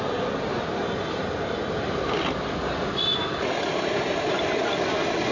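Steady street traffic noise, with a short knock and a brief high tone near the middle.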